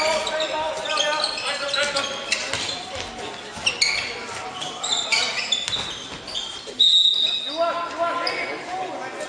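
Handball game sounds in a sports hall: players shouting and calling to each other, the ball bouncing on the floor, and shoes squeaking. A short, high referee's whistle blast comes about seven seconds in.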